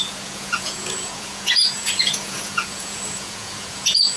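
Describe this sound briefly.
Small munias (emprit) giving short, high, thin chirps, scattered singly and in quick little runs throughout.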